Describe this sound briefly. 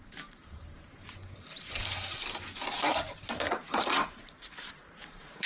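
Pliers gripping and pulling copper windings out of a steel electric motor stator clamped in a vise: irregular metal clinks and knocks, with a few longer scraping pulls.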